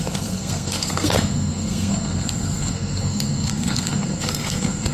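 Aluminium foil crinkling and crackling in scattered short clicks as it is peeled open from a baked fish, the sharpest crackle a little under one and a half seconds in, over a steady low hum.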